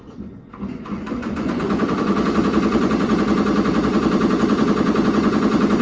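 Ricoma MT-2002-8S multi-needle embroidery machine stitching. After a few clicks, it starts up about half a second in, speeds up, and then runs at a steady rapid rhythmic clatter as the needle sews the lettering into the terry towel.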